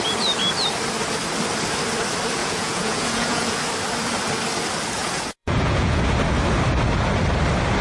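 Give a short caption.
Waterfall rushing, a steady hiss of falling water, with a few short bird chirps on top.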